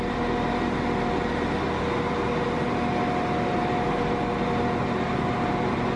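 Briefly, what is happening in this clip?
Passenger train running, a steady engine hum over a constant rumble.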